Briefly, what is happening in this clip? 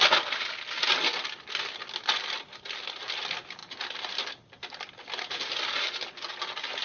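Crinkly paper wrapper rustling and crackling as it is peeled off a sheet of laminating margarine.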